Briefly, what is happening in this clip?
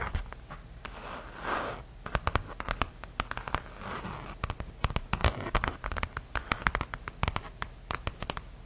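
Long fingernails tapping and scratching on a dark leather zip pouch held close to the microphone: quick, irregular nail taps with a few longer scratching strokes.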